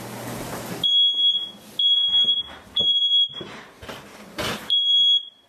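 Smoke alarm sounding, a repeated high-pitched beep about half a second long: three beeps a second apart, a pause, then more. It has been set off by smoke from pan-frying. Before the beeps begin, a steady hiss cuts off abruptly about half a second in.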